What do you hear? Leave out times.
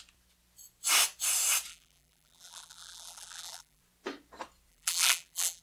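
Countersink bit turned by hand in the drilled holes of carved climbing-hold shapes, scraping out the hole edges in a series of short rasping strokes.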